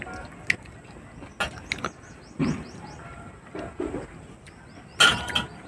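A person eating banana flower pickle, with faint chewing and lip-smacking clicks and a louder mouth smack or breath about four and a half seconds in. Faint high bird chirps repeat in the background.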